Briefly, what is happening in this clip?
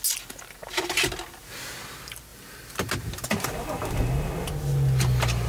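Plastic iced-drink cup set into a car's cup holder.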